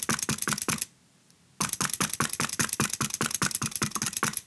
Sound effects > Other mechanisms, engines, machines
Garvey Stamper.1970s
Genuine Garvey ink price stamper from the 1970's. Used extensively in grocery stores until UPC scanning took over. First sounds are the stamper being compressed and released, then the iconic sound of a stamper on food cans. AT 2035 into an SD Mixpre6.
1960s, 1970s, garvey, grocery, ink, ink-price-stamper, price, stamper